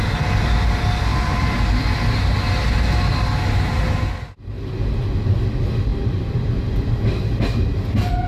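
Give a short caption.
Inside an ICF passenger coach of a moving train: the steady rumble of wheels on the track.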